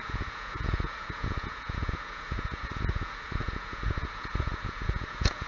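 Ride down an enclosed tube water slide: a steady hiss of rushing water with irregular low rumbling thumps as the rider slides and bumps along the tube, and one sharp click about five and a half seconds in.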